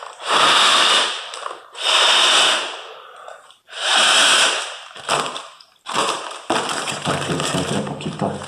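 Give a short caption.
A person blowing short puffs of breath into a plastic Ziploc bag to inflate it, about four separate breathy rushes. Between the puffs comes a quieter crinkling of the plastic bag being handled.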